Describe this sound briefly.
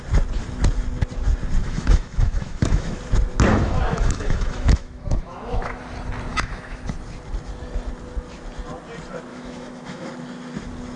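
Chest-mounted camera jostled as the wearer runs on artificial turf.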